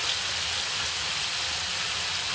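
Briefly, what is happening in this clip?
Marinated chicken pieces sizzling steadily as they fry uncovered in an oiled pan over high heat.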